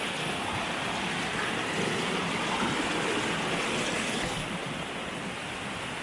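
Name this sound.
river rapids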